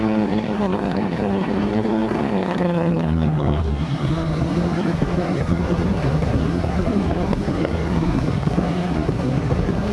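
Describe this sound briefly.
Drone's motors and propellers humming steadily at one pitch.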